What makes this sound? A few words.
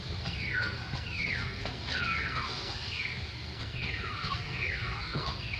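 bird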